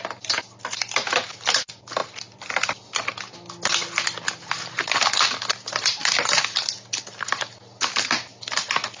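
Filled plastic breastmilk storage bags crinkling and clicking as they are set upright one after another into a clear plastic bin: a dense, uneven run of short taps and rustles.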